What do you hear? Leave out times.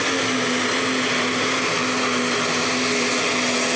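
Pro Stock pulling tractor's turbocharged diesel engine at full throttle under load while hauling the sled.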